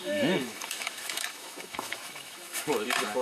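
A few sharp metallic clicks from a belt-fed machine gun on a firing stand being handled, under low murmured voices.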